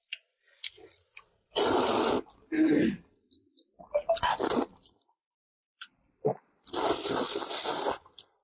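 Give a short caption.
Glass noodles being slurped loudly in several long noisy pulls.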